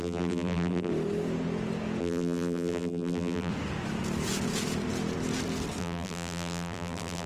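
A motor vehicle's engine running steadily at a low hum, fading out past the middle. From about four and a half seconds in, a plastic bag crinkles in short rustles.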